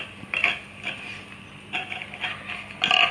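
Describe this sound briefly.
A metal spoon clinking against a small glass jar as a dog licks inside it, in a string of short clinks.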